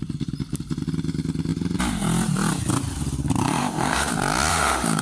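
Sport ATV engine running and revving hard, the pitch sweeping up and down several times; a louder, harder-revving engine takes over about two seconds in.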